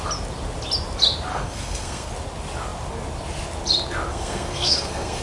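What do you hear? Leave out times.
Small birds chirping off and on over low, steady outdoor background noise.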